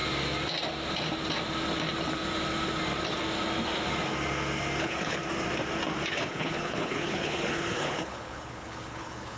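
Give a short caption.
Hydraulic excavator's diesel engine running steadily with a constant hum.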